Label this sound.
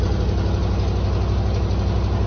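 truck engine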